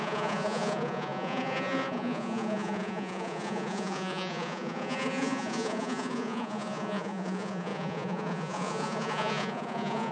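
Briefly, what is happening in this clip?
A pack of pure stock race cars running laps on a short oval, several engines rising and falling in pitch as cars pass one after another.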